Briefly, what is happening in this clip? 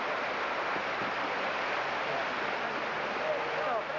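Water from a large stone fountain's jets splashing steadily into its basin.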